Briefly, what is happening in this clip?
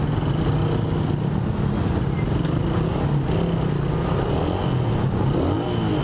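Motorcycle engines running at low revs in slow, stop-and-go traffic, the nearest being the rider's Suzuki Raider 150R single-cylinder. A steady traffic rumble underlies it.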